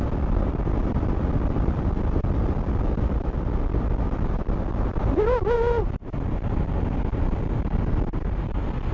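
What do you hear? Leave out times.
Steady wind buffeting and heavy rain on the microphone of a Honda ADV 150 scooter riding through a downpour.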